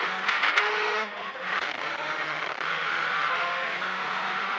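Renault Clio rally car's engine under hard acceleration, heard from inside the cabin over road noise. The revs climb, dip sharply about a second in, then climb slowly again.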